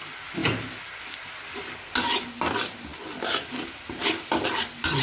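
Sambal sizzling in a wok while a metal spatula stirs it. After one knock about half a second in, from about halfway through the spatula scrapes and clanks against the pan in quick, irregular strokes.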